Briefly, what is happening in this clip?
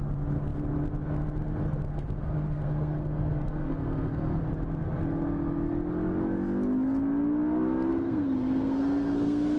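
McLaren MP4-12C's twin-turbo 3.8-litre V8, heard from inside the cabin under hard acceleration.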